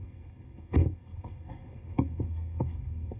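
Handling noise from a camera being repositioned: one sharp knock about half a second in, then several lighter clicks and taps with a low rubbing rumble.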